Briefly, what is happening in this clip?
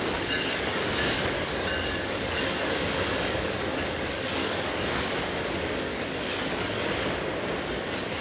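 Amtrak passenger train crossing a low trestle bridge, its coaches rolling past with a steady noise of steel wheels on the rails and a faint, regular clacking.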